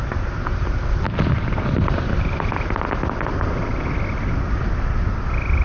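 Fireworks bursting at a distance: a string of sharp cracks, the loudest about a second in, a rapid cluster in the middle and one more near the end. Under them runs a steady low rumble of wind on the microphone.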